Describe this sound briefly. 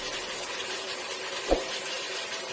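Beef chunks sizzling steadily as they pan-fry in a stainless steel pot.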